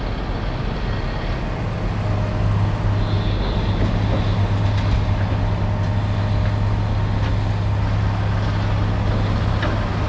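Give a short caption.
Heavy diesel engines running.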